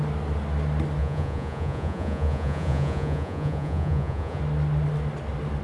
walking in the Underground tunnels, Abandoned military facilities
Zoom H2n MS +XY
金門縣 (Kinmen), 福建省, Mainland - Taiwan Border, 4 November 2014